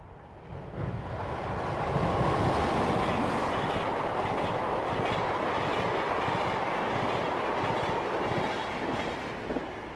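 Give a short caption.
Electric passenger train passing, its wheels clattering over the rail joints.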